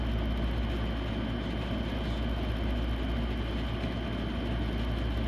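Steady low machine hum, like a motor or engine running, with a thin constant high whine above it.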